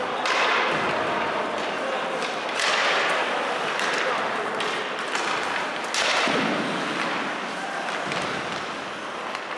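Ice hockey play in a rink: skates scraping the ice, stick and puck clacks, and sudden thumps against the boards about half a second, three seconds and six seconds in, with indistinct shouting voices.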